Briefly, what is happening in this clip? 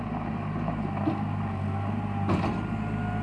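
Kubota L3240 tractor's diesel engine running steadily as the tractor moves over gravel.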